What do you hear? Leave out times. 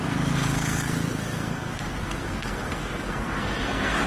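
Road traffic.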